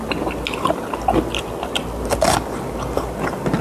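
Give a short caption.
A person eating close to the microphone: chewing and biting food, with many small, irregular mouth clicks and smacks.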